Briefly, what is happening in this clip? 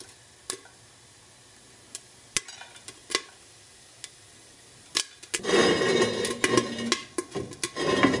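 Cooking at the stove: food sizzling and being stirred in a pot, with sharp clinks of a utensil against the pot, over a steady background hum.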